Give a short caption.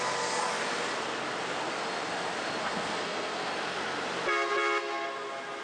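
Car horn honking.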